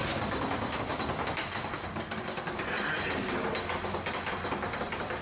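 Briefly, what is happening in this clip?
Ghost train ride car rattling and clattering along its track through the dark ride.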